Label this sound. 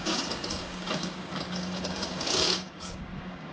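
drill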